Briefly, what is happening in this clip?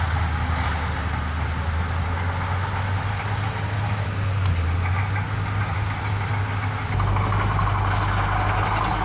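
Heavy earthmoving machinery's diesel engine running steadily at work, its low note shifting now and then.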